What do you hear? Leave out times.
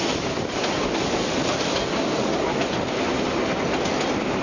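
Vintage Low-V subway car running along elevated track, a steady loud rumble with wheels clacking over the rail joints.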